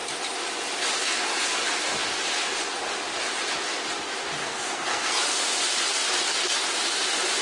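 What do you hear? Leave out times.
Shrimp pad thai noodles sizzling as they stir-fry in a stainless steel skillet, turned with a wooden spatula, with a few soft knocks of the spatula against the pan.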